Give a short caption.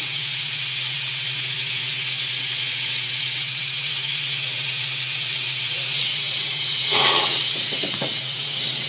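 Pen-style rotary tattoo machine running steadily as it shades into skin: a constant low hum under a steady hiss.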